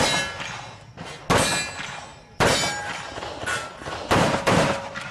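Semi-automatic pistol firing five shots at an uneven pace, the last two in quick succession, each shot followed by a short ringing decay.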